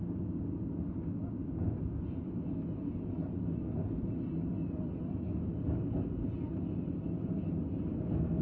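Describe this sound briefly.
Metre-gauge electric train running along street track, heard from inside the driver's cab: a steady low rumble of wheels on rail with motor hum.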